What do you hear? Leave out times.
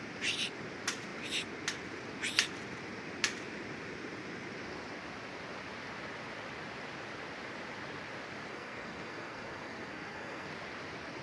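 Steady rush of running stream water.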